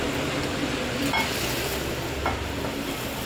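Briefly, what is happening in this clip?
Popcorn being poured from a small metal pan into a clear plastic bowl: a dry rustle of popped kernels tumbling out, with five short sharp clicks and knocks spread through it.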